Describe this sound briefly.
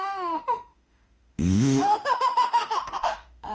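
A baby laughing in runs of choppy giggles, each run set off by a short fart sound.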